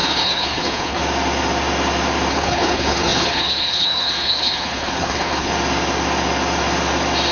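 Tormach PCNC 1100 CNC mill profile-milling 6061 aluminum with a two-flute carbide end mill on a heavier quarter-inch-deep cut: steady spindle and cutting noise over a low hum. A high squeal rises in for about a second and a half three times: at the start, about three seconds in, and about seven seconds in.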